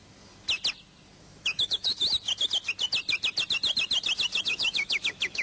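A man imitating a bird: two single whistled chirps, then a fast trill of sharp chirps, about nine a second, that runs on to the end.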